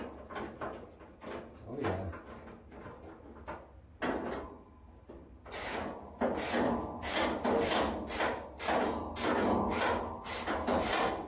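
A hand tool working on a hood hinge bolt. Scattered clicks and knocks come first, then from about halfway a louder run of quick, even strokes, about three a second.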